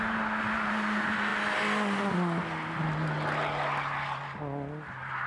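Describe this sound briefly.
Three small front-wheel-drive rally cars, among them a Peugeot 205 GTI and a Renault Clio, pass one after another with engines at high revs. Each engine note rises as the car nears and drops in pitch as it goes by.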